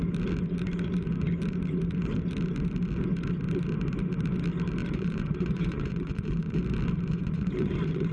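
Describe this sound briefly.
Steady wind rush and tyre-on-road noise picked up by a GoPro mounted on a road bike riding along, with scattered small clicks.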